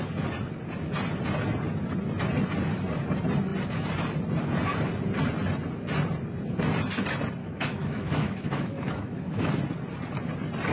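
Excavator engine running under load with repeated metal clanks, crunches and tearing as a hydraulic scrap shear bites into and pulls apart a steel trailer frame.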